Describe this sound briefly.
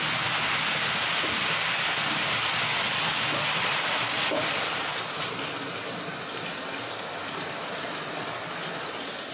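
Steady hiss of heavy rain.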